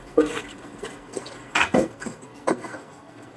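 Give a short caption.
Kitchenware being handled on a counter: a metal pot and plates knocking and clinking several times.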